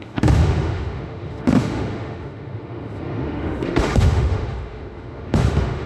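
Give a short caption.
Aerial firework shells bursting one after another.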